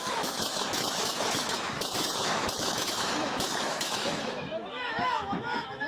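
Rapid gunfire, many shots in quick succession, for about four and a half seconds, then shouting voices near the end.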